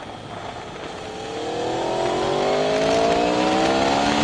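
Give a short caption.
Aprilia RSV4 R's V4 engine heard from on board at track pace.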